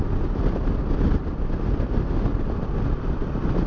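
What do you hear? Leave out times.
Kawasaki Versys 650's parallel-twin engine running steadily at highway cruising speed, mixed with a constant rush of wind and road noise.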